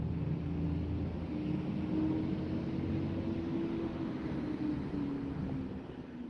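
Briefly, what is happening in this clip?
A motor vehicle's engine passing close by on the street.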